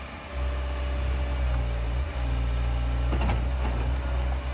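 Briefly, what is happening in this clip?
Amphibious excavator's diesel engine running with a deep, steady hum. Its loudness swells and drops back several times as the machine works its pontoon tracks and boom.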